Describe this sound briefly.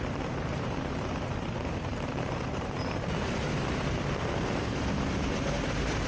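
Heavy rain pouring down and splashing into standing water on a waterlogged street, a steady hiss of drops.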